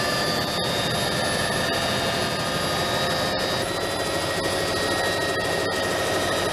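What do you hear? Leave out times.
Bell 206 JetRanger helicopter's turbine engine and rotor heard from inside the cabin: a loud, steady noise with several whining tones that creep slowly higher in pitch.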